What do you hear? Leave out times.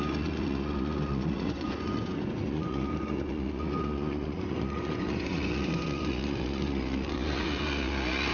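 Diesel engine and hydraulics of a Case TV450 compact track loader running steadily, heard from inside the cab.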